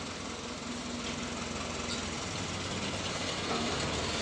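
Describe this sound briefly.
Fiat 70-56 tractor's four-cylinder diesel engine running steadily as its front loader digs into and lifts manure and tips it into a trailer, with a few sharp knocks.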